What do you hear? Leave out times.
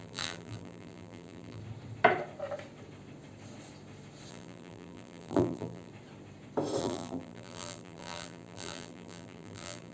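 Kitchen knife chopping broad bean leaves on a wooden cutting board: scattered single cuts.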